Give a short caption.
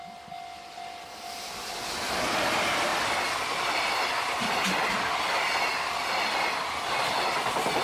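A Japanese level crossing's warning bell rings in an even, repeating pulse.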